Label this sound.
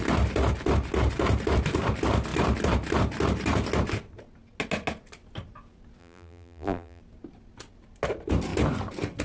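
food chopper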